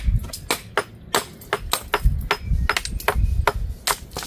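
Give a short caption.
Steel hammers striking and chipping stone, and stones clacking against each other as they are handled and set into a dry-stone wall.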